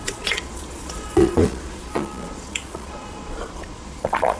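A drink being poured into a glass, ending in a few drips, with a few short knocks, the loudest about one and a half seconds in; near the end, gulps as the drink is swallowed from the glass.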